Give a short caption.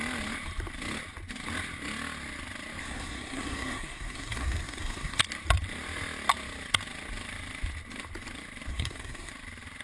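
KTM 400 dirt bike engine running under changing throttle, its revs rising and falling as it climbs a rocky trail.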